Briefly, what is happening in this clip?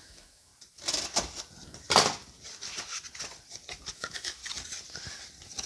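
Cardboard box being opened and unpacked by hand: flaps and packing rustling and scraping.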